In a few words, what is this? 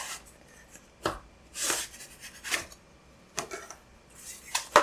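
plastic wrap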